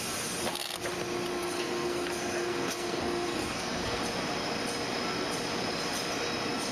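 Automatic die-cutting press for envelope blanks running: a loud, steady mechanical din with faint hum tones, briefly dipping about half a second in.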